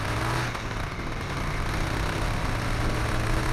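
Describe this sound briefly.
Motorcycle engine running under way, with wind and road noise over the microphone.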